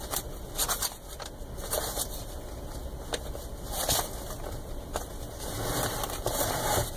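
Sheets of paper being pulled out and shuffled by hand, rustling and crinkling in short irregular bursts over a low steady hum.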